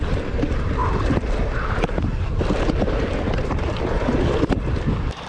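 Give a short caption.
Wind buffeting a riding camera's microphone while a 16-inch-wheeled kids' mountain bike clatters fast down a dirt track, with many small knocks from the tyres and bike.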